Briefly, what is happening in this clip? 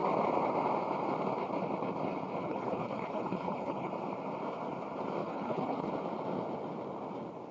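A butane lighter heated inside a burning drinks can gives way and vents its gas as a jet of flame.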